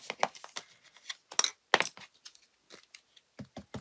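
Light handling sounds of a rubber stamp and card being positioned on a craft desk: scattered small taps, clicks and paper rustles, the sharpest a little under two seconds in.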